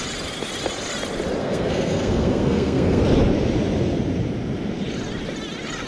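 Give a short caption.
Ocean surf breaking and washing up the sand, with wind rumbling on the microphone.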